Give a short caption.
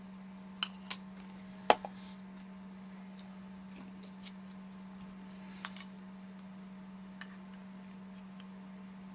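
A few sharp clicks and knocks of hard plastic being handled and set down on a stone countertop as the two halves of a battery-pack case are pressed together.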